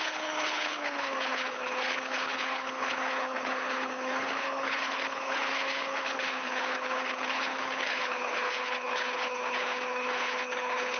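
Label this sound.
RC plane motor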